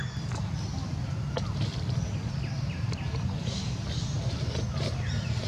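Outdoor forest ambience: a steady low rumble with a few scattered sharp clicks and faint high bird chirps.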